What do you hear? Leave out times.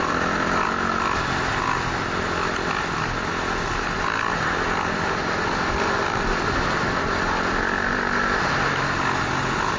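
Motorcycle engines running and revving, with people's voices mixed in.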